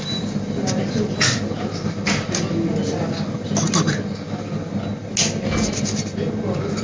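A man talking, with one sharp click about five and a half seconds in.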